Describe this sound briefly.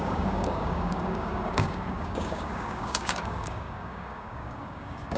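Trunk lid of a Mercedes-Benz W126 being opened.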